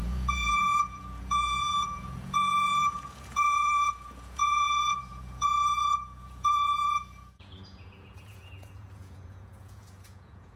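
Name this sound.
reversing alarm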